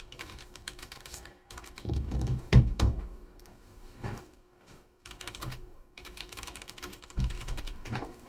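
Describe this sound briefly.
Typing on a computer keyboard: a fast, uneven run of key clicks with a few heavier knocks.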